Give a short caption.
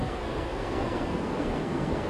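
Ocean surf breaking and washing over a rocky shore: a steady rush of water that keeps an even level throughout.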